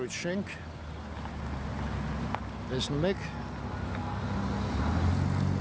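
Car engine running close by, its low rumble growing louder over the last couple of seconds, over a background of street traffic.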